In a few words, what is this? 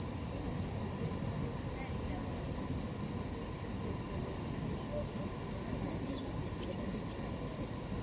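insect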